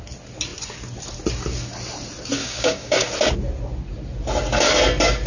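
Cloth rustling as a red skirt is wrapped around the waist and tied, with a few light knocks about two and a half seconds in and a louder swish of fabric about four and a half seconds in.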